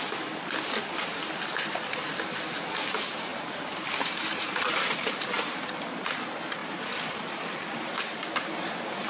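Steady outdoor hiss with scattered sharp crackles and taps, the loudest a little over one and a half seconds in and about halfway through, as long-tailed macaques move about and handle things on dry leaves and stone.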